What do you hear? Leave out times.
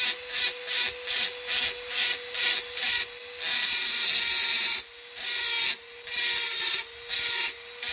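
Rotary tool with an abrasive sanding cap grinding a cast metal hole-punch lever, the motor whining steadily.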